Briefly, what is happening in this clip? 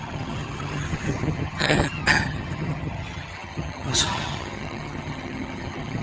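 Wind rumbling and buffeting on a phone microphone.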